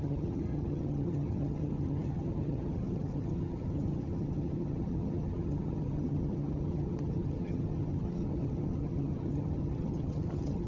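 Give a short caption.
Steady low roar inside an airliner cabin in flight, the jet engines and rushing air of a Peach Aviation Airbus A320-family jet during descent.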